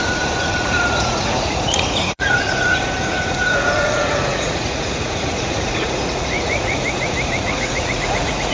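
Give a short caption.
Open-country ambience with a steady background hiss and distant animal and bird calls.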